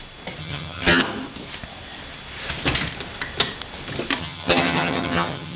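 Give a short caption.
Hard plastic toy pieces being handled on a toy kitchen counter: a toy pot and a toy cash register knocked and set down. It makes a string of separate sharp clacks, with some scraping in between.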